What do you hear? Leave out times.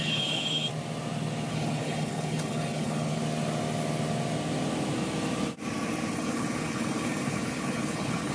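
Light single-engine propeller airplane's piston engine droning steadily, heard from inside the cockpit.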